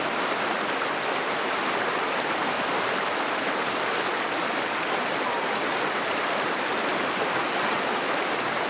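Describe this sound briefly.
Steady rushing of flowing water, an even hiss-like rush that does not change.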